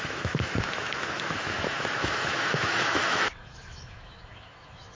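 Wet, windy outdoor ambience: a steady hiss of wind and rain with scattered drips and taps, and a few louder knocks about half a second in. After an abrupt cut it turns quieter, with birds chirping.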